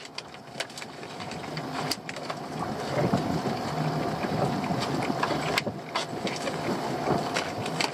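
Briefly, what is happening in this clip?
Small fishing boat's engine running steadily while lobster pots are handled at the gunwale, with repeated knocks and rattles of the pot frames and netting against the boat's side.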